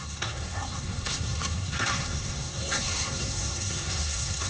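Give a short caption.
Mussels in batter (hoy tod) sizzling in hot oil on a pan.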